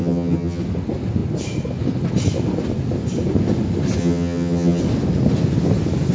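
A steam locomotive running along the line, heard from on board: a steady heavy rumble of wheels and running gear, with a faint hissing beat about once a second.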